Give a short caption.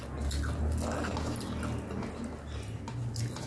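Close-miked eating sounds: chewing with many small wet mouth clicks, along with the squelch of fingers mixing rice and dal on a steel plate.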